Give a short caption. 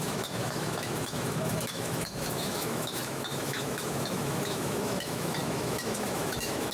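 A metal wok spatula knocking and scraping against a wok as fried rice is scraped out onto a plate.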